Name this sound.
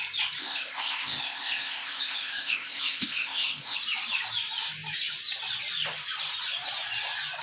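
chicken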